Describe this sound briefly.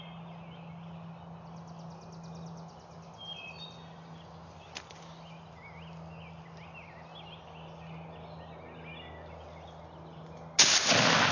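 Short, scattered calls from wild turkeys and other birds over a steady low hum.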